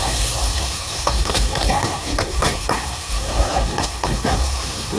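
Cooking sounds: a utensil knocking sharply against cookware about ten times, the loudest knocks a little over two seconds in, over a steady hiss.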